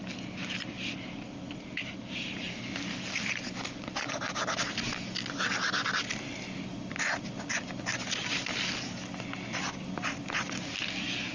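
Marker drawing on a paper tag stuck to a wrapped gift: a series of short scratchy strokes, with a sharp click about one and a half seconds in. A low steady hum runs underneath.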